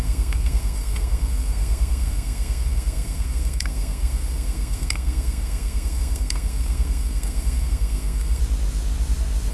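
Steady low electrical hum from the recording setup, with three sharp clicks about three and a half, five and six and a half seconds in, typical of computer mouse clicks.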